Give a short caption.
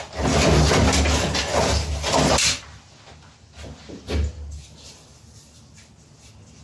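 Dry firewood sticks knocking and rattling as they are picked out of a pile by hand: a few light knocks.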